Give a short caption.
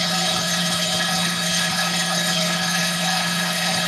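Electric-over-hydraulic boat lift's pump motor running with a steady hum as the lift platform lowers the boat.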